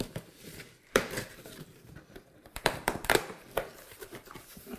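Cardboard shipping box being unsealed by hand: clear packing tape ripped off and the cardboard flaps pulled open. Irregular rustling with sharp rips about a second in and a cluster around three seconds in.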